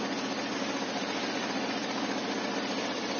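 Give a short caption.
Engine-driven 60-inch circular sawmill running steadily while its blade rips a long plank into a thin board: a constant engine drone.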